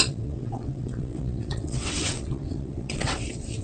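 A person chewing food, with a sharp mouth click a moment in and a couple of soft hissing breaths or smacks later on.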